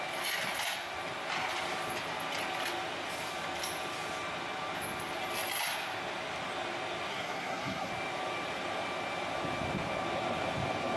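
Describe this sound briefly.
Freightliner M2 water truck running with its spray heads on, water hitting the gravel in a steady hiss over the engine sound.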